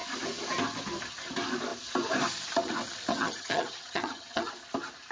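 Onions sizzling in hot oil in a large aluminium pot, stirred with a metal slotted spoon that scrapes and knocks against the pot repeatedly.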